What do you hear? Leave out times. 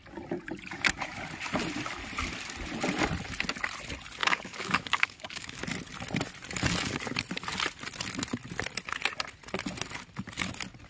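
Small live fish flapping in a wet mesh net bag held at the pond's edge, with water sloshing and dripping.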